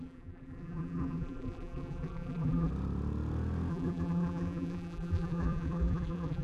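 Access Shade 850 Xtreme quad's engine pulling away from a slow roll, its pitch and loudness climbing from about half a second in, then running steady.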